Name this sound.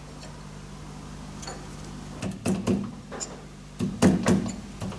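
metal parts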